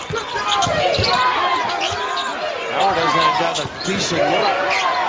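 A basketball being dribbled on a hardwood court, its bounces sounding through a large arena amid voices.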